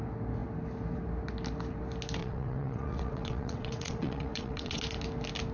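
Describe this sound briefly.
Plastic cat-treat packet crinkling and crackling while a cat noses and mouths at it.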